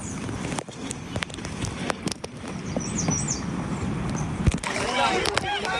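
Scattered knocks and rustling over a steady noisy hiss, then people talking near the end.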